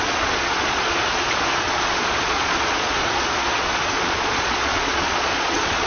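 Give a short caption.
River Wye rapids: shallow river water rushing steadily over the riffles, a continuous even rush.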